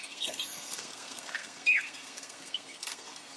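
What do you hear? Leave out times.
Birds chirping over and over with short, falling calls, while a wood fire crackles and pops.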